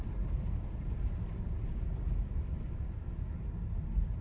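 Steady cabin noise of a vehicle driving along a country road: engine and tyre noise, strongest in the low range, with no change in pace.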